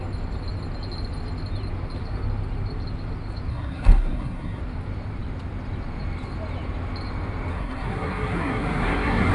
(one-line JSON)
{"title": "頭城鎮新建里, Yilan County - At the roadside", "date": "2014-07-26 17:56:00", "description": "Fishing in the stream, Traffic Sound\nSony PCM D50+ Soundman OKM II", "latitude": "24.85", "longitude": "121.82", "altitude": "2", "timezone": "Asia/Taipei"}